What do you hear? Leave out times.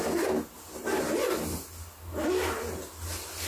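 A man grunting and breathing hard in a series of short efforts as he wriggles out of a down sleeping bag, with the bag's fabric rustling.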